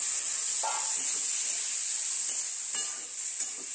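Prawns sizzling in hot oil in a metal wok, a steady frying hiss, while a spatula stirs them, knocking against the pan about a second in and again around three seconds in.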